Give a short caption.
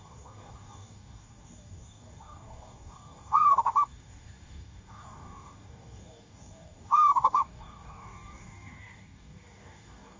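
Zebra dove (perkutut) calling.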